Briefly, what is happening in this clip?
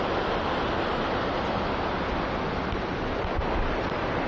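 Steady rushing noise with no pitch to it.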